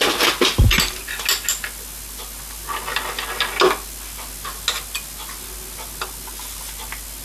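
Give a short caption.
Milling machine spindle running steadily with a whine of several fixed tones while a small drill bores a tapping hole in a brass eccentric strap.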